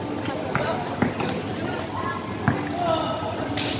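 A basketball being dribbled on a hard court floor during play, a handful of separate bounces at uneven spacing, with spectators' voices and shouts around it.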